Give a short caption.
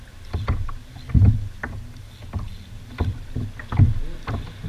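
Irregular knocks and small splashes of water against a Malibu sit-on-top kayak's hull as it rides on open water, over a steady low rumble.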